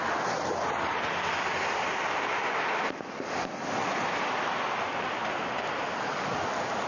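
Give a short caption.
Fireworks shells bursting overhead.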